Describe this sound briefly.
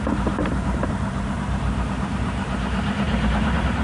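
Canadian Pacific diesel locomotives running in a rail yard: a steady low engine drone. A few sharp knocks cut in.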